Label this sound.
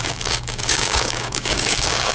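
foil wrapper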